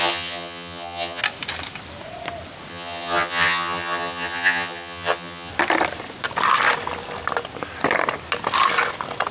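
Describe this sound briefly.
Large seeds being handled and dropped one after another into a plastic bowl of water, giving irregular clicks, knocks and small splashes.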